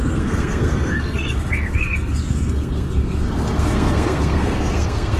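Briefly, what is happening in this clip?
Outdoor nature ambience.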